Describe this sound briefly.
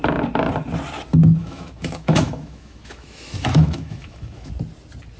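Empty plastic laundry detergent jugs being handled and set down on a concrete floor.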